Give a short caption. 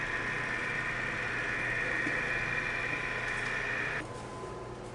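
Metal lathe cutting the final 20-degree chamfer on a 1045 steel shaft.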